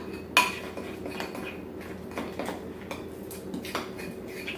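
A spoon stirring a thick glue mixture in a mixing bowl, scraping and clicking against the bowl's sides in an uneven rhythm, with one sharper clack about half a second in.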